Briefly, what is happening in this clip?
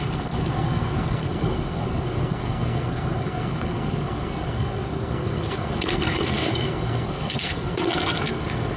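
Fishing gear being handled.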